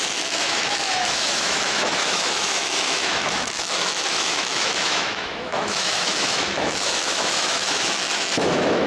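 Fireworks hissing continuously in the street, a loud spray of sparks with short dips about five and a half and six and a half seconds in. Near the end a ground firework spraying sparks on the road adds a louder, deeper rush of hissing.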